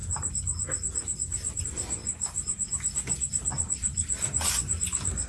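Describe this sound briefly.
A cricket chirping.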